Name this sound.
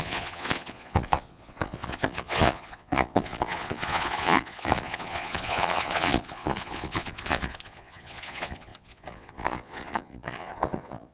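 card pack wrapper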